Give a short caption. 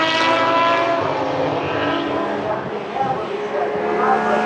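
BMW 3.0 CSL Group 2 race cars' 3.2-litre straight-six engines at racing speed: the note rises through the gears and falls as the cars pass and brake, several times over.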